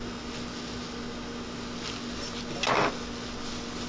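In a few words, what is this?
electric motor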